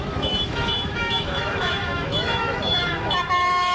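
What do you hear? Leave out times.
Horns blaring in several long, held blasts in a street celebration, over a crowd of voices shouting and a constant noise of traffic.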